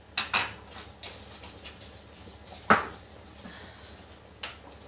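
Light clicks and knocks of spice jars and a salt tub being handled and set down on a wooden chopping board, four or five separate taps with one sharp knock about three seconds in.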